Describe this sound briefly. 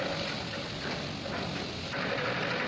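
Steady mechanical running of a spillway flap gate's hydraulic hoist as it works the gate, with a faint steady tone, mixed with water spattering off the steel gate leaf.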